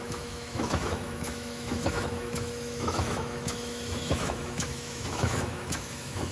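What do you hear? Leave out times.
D&K Europa System B2 film laminating machine running with sheets going through its rollers.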